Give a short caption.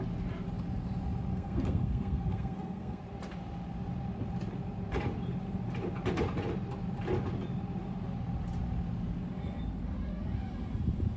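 Diesel engine of an old Cat hydraulic excavator running steadily under load, its pitch shifting as it digs wet soil and loads a dump truck.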